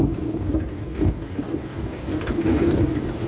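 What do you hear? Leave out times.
Steady rain falling on a metal roof right overhead and on the wet ground, with a constant low rumble and many sharp drop impacts.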